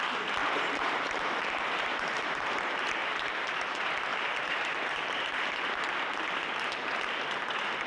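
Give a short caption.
Audience applauding.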